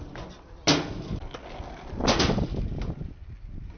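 Skateboard wheels rumbling over a sheet-metal ramp and asphalt, with sharp bangs as the board strikes or lands on the ramp: about a second in, around two and a half seconds in, and just before the end.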